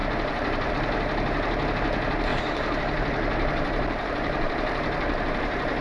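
Dump truck's diesel engine idling steadily, a constant low drone.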